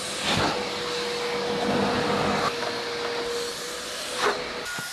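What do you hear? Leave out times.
Shop vacuum running steadily as its floor nozzle is worked over the car's floor carpet, with a couple of knocks as the nozzle bumps about.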